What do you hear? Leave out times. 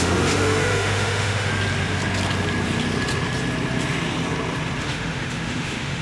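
Steady engine-like hum, as of a motor vehicle running.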